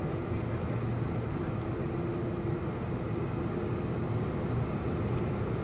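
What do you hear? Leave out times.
Jet airliner cabin noise heard beside the wing: the engines run at low thrust with an even rush and a steady hum while the plane taxis.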